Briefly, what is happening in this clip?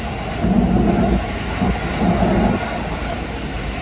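JR 313 series electric train running through a tunnel, heard from inside the cab: a continuous rumble of wheels on rail that swells and eases unevenly, with a steady ring in the mid range.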